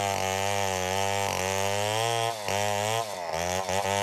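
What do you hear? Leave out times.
Two-stroke chainsaw engine running unevenly, its speed wavering up and down continually and dropping off sharply several times before picking up again. This choppy, surging running is the fault the owner asks viewers to diagnose.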